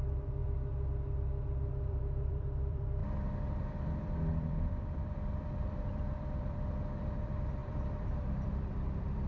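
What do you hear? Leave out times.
Liebherr LTM 1250-6.1 all-terrain crane's diesel engine and hydraulics running steadily with a low hum while the counterweight is jacked up.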